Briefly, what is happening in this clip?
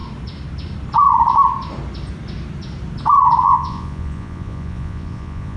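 Zebra dove calling.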